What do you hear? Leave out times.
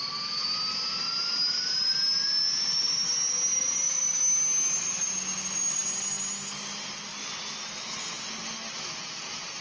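Bell UH-1H Huey's turboshaft engine spooling up at start.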